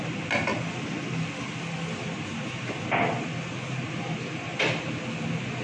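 Black slotted spatula scraping and knocking against a non-stick wok while stirring a thin curry gravy: three short strikes about two seconds apart, over a steady low hum.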